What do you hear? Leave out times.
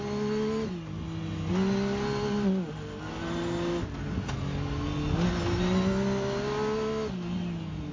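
Side-by-side UTV engine heard from inside the cab.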